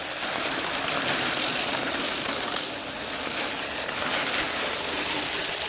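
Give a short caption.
A pack of mountain bikes riding past close by on a dirt trail: tyres rolling over sand and dry leaves, with freewheel hubs ticking.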